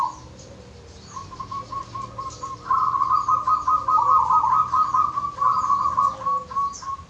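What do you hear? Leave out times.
Zebra dove (perkutut) cooing.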